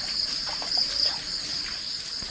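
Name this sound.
insects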